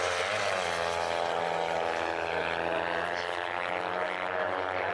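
Several small-capacity Kawasaki racing motorcycles running at high revs as they pass, a steady buzzing engine note whose pitch dips and climbs again about half a second to a second in.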